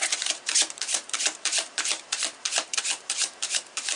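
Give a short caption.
A deck of tarot cards being shuffled by hand: a rapid run of crisp card clicks.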